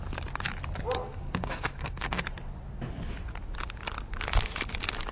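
Plastic food pouches crinkling and rustling in the hands as instant mashed potato flakes are tipped from their pouch into a stand-up foil pouch: a quick, irregular run of dry crackles.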